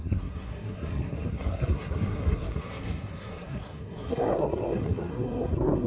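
The 30cc petrol engine and propeller of a 78-inch Pilot RC Edge 540 model aerobatic plane, flying overhead. The steady engine note rises slightly and then holds. About four seconds in it turns rougher and a little louder.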